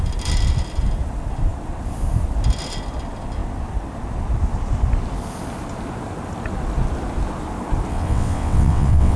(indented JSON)
{
  "title": "Berlin: Vermessungspunkt Friedel- / Pflügerstraße - Klangvermessung Kreuzkölln ::: 08.04.2011 ::: 04:16",
  "date": "2011-04-08 04:16:00",
  "latitude": "52.49",
  "longitude": "13.43",
  "altitude": "40",
  "timezone": "Europe/Berlin"
}